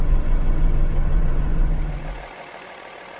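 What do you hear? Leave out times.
Mercedes-Benz OM366A inline-six diesel engine of a Unimog U1300L idling steadily, with good oil pressure on its newly replaced oil filter housing.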